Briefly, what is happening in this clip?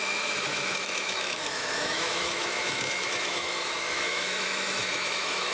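Electric hand mixer starting up suddenly and whipping a thick cream soap paste in a crock.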